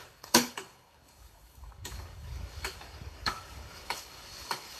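A string of about seven sharp knocks and snaps at irregular spacing, the first two the loudest, with a low rumble through the middle.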